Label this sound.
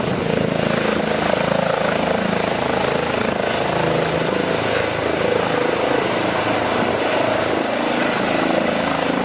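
helicopter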